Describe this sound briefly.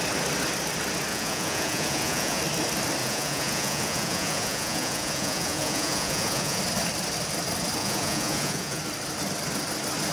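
Aster Gauge 1 live-steam model of a GWR pannier tank locomotive running with its coaches: steady steam exhaust and the rumble of wheels on the track.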